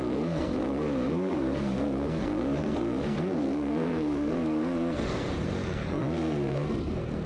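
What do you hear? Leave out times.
Motocross dirt bike engine recorded from an on-board camera, very loud and close, its pitch climbing and falling over and over as the rider works the throttle and gears around the track.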